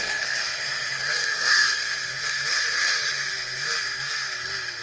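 Engine of a 2003 Polaris RMK 800 Vertical Edge snowmobile, a two-stroke twin, running at low part throttle, its pitch wavering up and down about three times a second, over a steady hiss.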